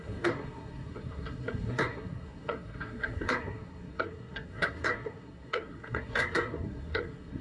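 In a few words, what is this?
metal clanking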